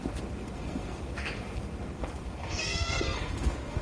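Two short, high-pitched animal calls over faint street noise: a faint one early and a clearer one about three seconds in.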